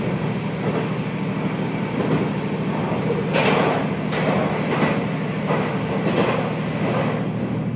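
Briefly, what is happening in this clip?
Inside a KiHa 47 diesel railcar under way: the diesel engine drones steadily under the rumble of wheels on the rails.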